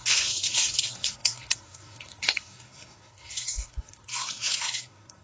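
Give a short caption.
Plastic courier mailer bag crinkling in short, irregular bursts as it is handled and cut open with scissors.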